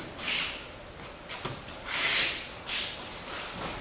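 Bare feet sliding and shuffling on vinyl tatami mats, with the gi's cloth rustling, as a judoka steps through footwork alone: a few soft swishes about half a second in, around two seconds in and just before three seconds, with a small tap in between.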